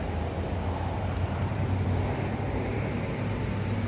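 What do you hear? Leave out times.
Outdoor traffic noise with wind on the microphone.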